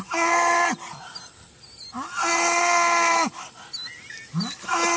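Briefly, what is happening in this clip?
Holstein cattle bellowing and mooing.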